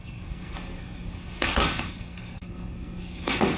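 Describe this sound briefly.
Baseballs thrown to a crouching catcher smacking into the catcher's mitt and gear during a receiving and blocking drill.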